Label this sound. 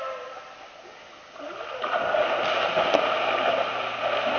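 water splashing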